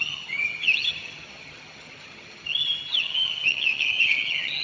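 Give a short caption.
Oriental magpie-robin singing.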